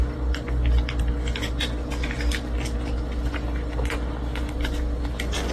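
Close-miked chewing of cinnamon bread: a run of small, irregular mouth clicks over a faint steady low hum.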